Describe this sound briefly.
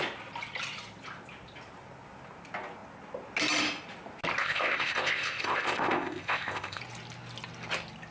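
Dishes washed by hand in a metal dishpan: water sloshing and splashing as a cloth scrubs an enamelware plate.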